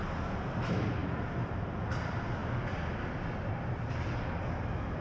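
Ice hockey rink ambience during play: a steady wash of arena noise, with a few short sharp scrapes or knocks from skates, sticks or puck about a second and a half, two and four seconds in.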